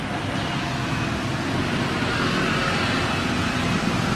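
Steady background noise, an even mix of rumble and hiss with no distinct events.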